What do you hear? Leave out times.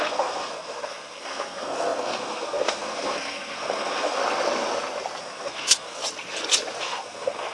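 African elephants wading and drinking in a waterhole: water splashing and sloshing around their legs and trunks.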